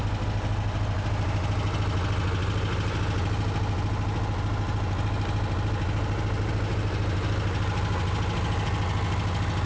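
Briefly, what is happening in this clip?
1969 Porsche 912's air-cooled flat-four engine idling steadily.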